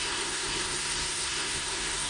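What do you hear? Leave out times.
Handheld electric power tool running steadily as it cuts into the wooden edge of a door, recessing it for a hinge.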